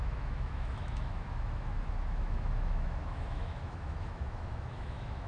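Steady low rumble of outdoor background noise, with a faint even hiss above it and no distinct events.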